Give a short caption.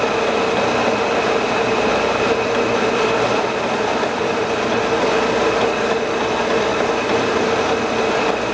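Metal lathe running steadily while turning down the outside diameter of a steel bar: a constant whine over the machine's hum and the cutting noise.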